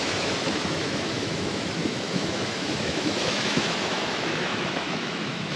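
Water spilling over a small stone dam on a creek: a steady, even noise of falling water, easing a little near the end.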